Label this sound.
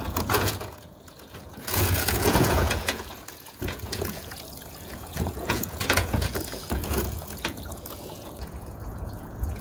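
water splashing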